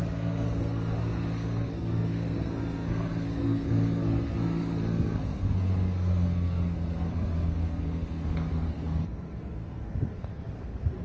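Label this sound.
boat engine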